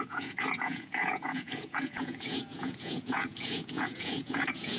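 Stone roller (nora) scraping back and forth over a flat grinding stone (shil), wet-grinding cumin, mustard and nigella seeds into paste. Short rough strokes, about three a second.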